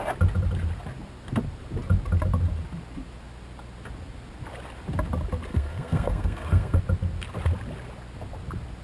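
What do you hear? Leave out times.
Irregular knocks and thumps on a small boat's hull, with splashing, as a hooked leerfish is gaffed at the surface and hauled aboard.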